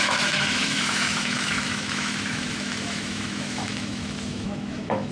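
Water poured into a hot non-stick pan with a little ghee left in it, hissing and sizzling, the hiss fading away over several seconds as the pan cools. Near the end a wooden spatula knocks once against the pan as the water is stirred.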